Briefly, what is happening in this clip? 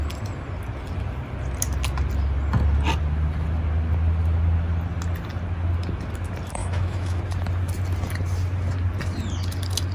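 A masked palm civet chewing ripe melon: a run of small irregular clicks and smacks from its eating.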